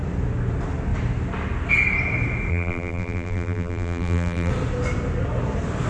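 Ice rink ambience: a steady low rumble, with a sharp sound about one and a half seconds in followed by a high steady tone for about a second. Near the end, skates scrape on the ice as the goalie glides into the crease.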